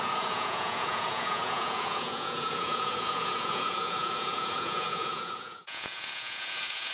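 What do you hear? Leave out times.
Propane torch flame running steadily against a cast-iron winch drum, a continuous rushing hiss with a faint steady whistle.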